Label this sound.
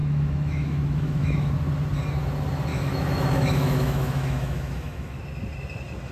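train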